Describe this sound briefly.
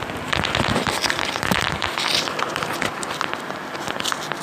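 Scattered clicks and crackles of a softened vinyl record being handled and bent by hand.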